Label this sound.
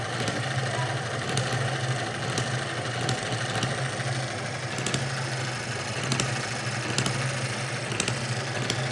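model engine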